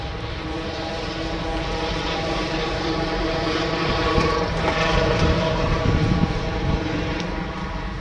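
A steady engine drone with a humming pitch, swelling louder about halfway through and fading toward the end, with a few low bumps at its loudest.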